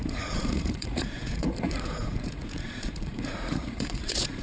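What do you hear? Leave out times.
Mountain bike ridden fast over a dirt trail and gravel road: tyre rumble and crunch, with frequent rattles and knocks as it hits bumps, and wind on the microphone.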